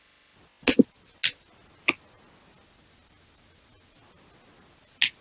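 Computer mouse clicking: a quick double click about a second in, two single clicks over the next second, and one more near the end, with near silence between.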